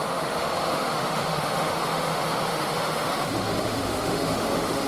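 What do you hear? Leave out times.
John Deere 450-C crawler bulldozer's diesel engine running steadily while the dozer pushes a pile of dirt and rock with its blade.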